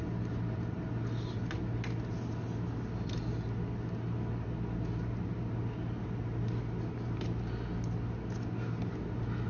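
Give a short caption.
Steady low background hum throughout, with a few small clicks and taps from a resin watch strap and buckle being handled.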